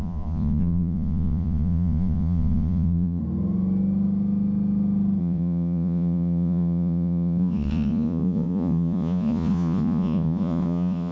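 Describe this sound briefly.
Subaru-engined VW Beetle at full throttle on a drag run, heard from inside the car.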